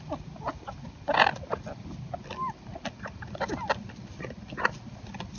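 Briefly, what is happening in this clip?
Seven-month-old chickens clucking and making curving, trilling calls while pecking at a head of cauliflower. Many short, sharp taps run through the calls.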